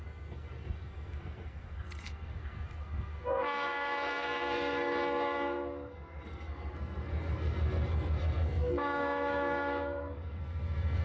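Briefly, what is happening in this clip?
GE Dash-9 diesel-electric locomotive running light through a level crossing: two long blasts of its multi-tone air horn.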